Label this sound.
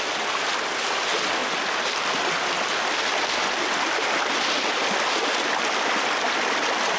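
stream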